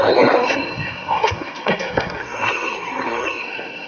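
Telephone ringing: two rings about a second long each, with short footstep knocks on the stage floor between them.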